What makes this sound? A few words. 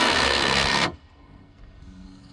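drill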